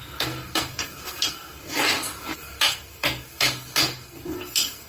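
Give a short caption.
Hammer driving nails into the mitred corner of a wooden picture frame: a series of sharp, irregularly spaced strikes.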